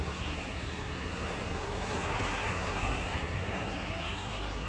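Street traffic noise with a steady low rumble, swelling as a vehicle passes about two to four seconds in.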